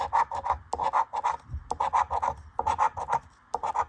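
A coin scratching the coating off a scratch-off lottery ticket in quick, repeated short strokes.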